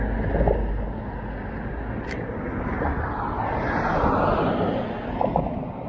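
Road traffic on a wide street, a car passing by that swells and fades around the middle, with a single sharp click about two seconds in.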